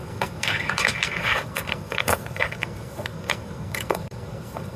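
Scattered clicks, taps and rustles of a wire, a solder spool and a soldering iron being handled on a desk, over a low steady hum.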